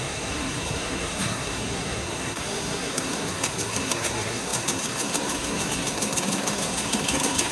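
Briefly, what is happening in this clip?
Metal lathe running with a welded truck axle shaft spinning in its chuck: a steady mechanical hum with a high, even whine.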